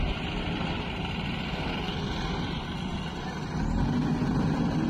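JCB 3DX backhoe loader's diesel engine running as the backhoe digs, getting clearly louder and more labouring about four seconds in as the arm works the bucket through the soil.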